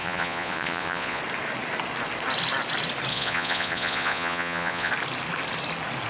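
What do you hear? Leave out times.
Birds calling around a pond: short, high chirps and calls scattered throughout over a steady hiss of outdoor background noise.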